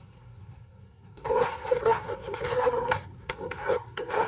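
A wooden spatula scraping and stirring around the bottom of a 12-inch deep cast-iron pan, spreading oil as the pan heats over coals. It comes in repeated rasping strokes, about three a second, starting about one and a half seconds in.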